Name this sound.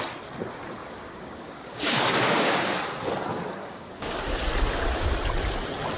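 waves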